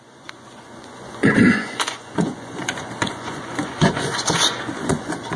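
Small plastic clicks and rustles as a refill syringe and a bottle of ink are handled on a desk, with one louder knock about a second in.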